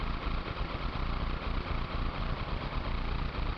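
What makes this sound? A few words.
car engine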